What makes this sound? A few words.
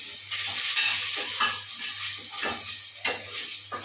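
stirring pot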